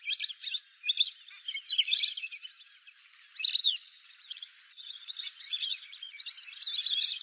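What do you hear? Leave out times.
Lesser whistling ducks calling: rapid, high-pitched whistled calls coming thick and overlapping.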